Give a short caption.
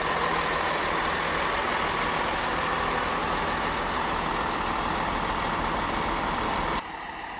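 Chiltern Railways Class 165 diesel multiple unit approaching and running past close by.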